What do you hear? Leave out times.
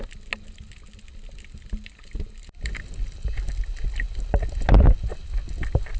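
Water heard through a camera held underwater: a low rumble with scattered faint clicks.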